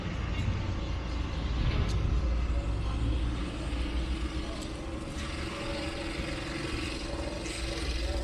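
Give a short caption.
City street traffic.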